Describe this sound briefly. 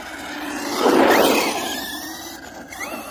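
ARRMA Fire Team brushless electric RC car driving fast along asphalt toward and past, its motor whine gliding up and down in pitch with the throttle.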